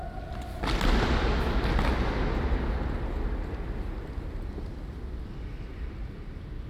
Jacob Lines, Karachi, Pakistan - Military salute at the tomb of Muhammad Ali Jinnah
Recording of the daily military salute at the Muhammad Ali Jinnah tomb, otherwise known as Mazar-e-Quaid. Muhammad Ali Jinnah was the founder of Pakistan.
13 October 2015, 15:00